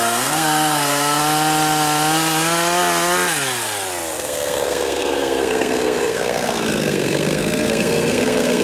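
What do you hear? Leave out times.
Chinese-made 52cc two-stroke chainsaw with an 18-inch bar running hard through willow logs, the engine pitch sagging and rising as the chain bites.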